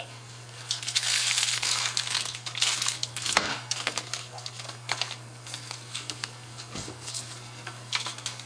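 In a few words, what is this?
packaging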